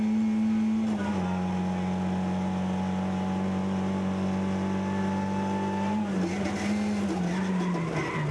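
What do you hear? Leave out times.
Rally car engine heard from inside the cabin, held at high revs on a straight.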